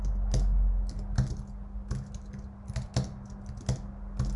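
Typing on a computer keyboard: irregular keystrokes, a few in quick succession then short pauses, over a faint steady hum.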